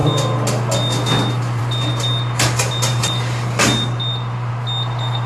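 Terracotta dishes going into an oven: clinks of the dishes and metal rack, with a sharp knock about three and a half seconds in, over a steady hum from the running oven. The oven door swings shut near the end.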